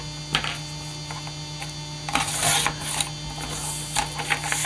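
Sliding paper trimmer cutting a brown paper envelope: the blade carriage scrapes along the rail in two strokes, about two and a half seconds in and again about four seconds in, after a few light clicks of the paper being set in place. A steady mains hum runs underneath.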